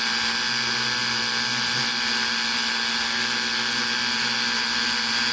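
Ryobi One+ 18-volt cordless pressure washer running: the steady hum of its electric pump over the hiss of the water jet spraying an engine oil pan on asphalt. It cuts off suddenly near the end.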